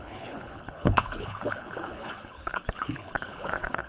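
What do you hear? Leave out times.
Kayak paddling on a river: paddle blades dipping and splashing in the water, with scattered sharp knocks through the strokes.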